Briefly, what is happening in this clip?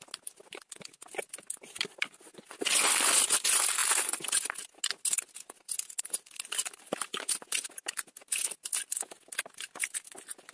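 LEGO pieces clicking and rattling as small plastic bricks are picked from a loose pile and pressed together by hand.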